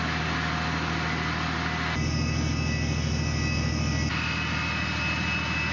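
Heavy diesel engine of a Tornado-S rocket-launcher truck running with a steady low hum, the sound shifting abruptly about one and a half and three and a half seconds in.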